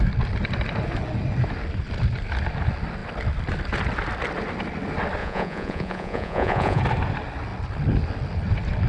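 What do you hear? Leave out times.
Mountain bike riding fast over a rough dirt trail: tyres running on dirt and rock, and the bike knocking and rattling over bumps many times, with wind on the microphone.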